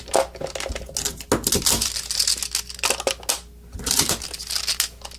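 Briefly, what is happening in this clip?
Plastic Playmags magnetic tiles clacking together in quick irregular clicks as they are picked up and snapped onto a stacked tower.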